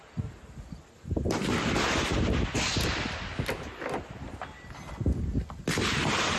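Two rifle shots from a scoped bolt-action 6.5 Creedmoor precision rifle, about four seconds apart, each followed by a long echo rolling back across the range.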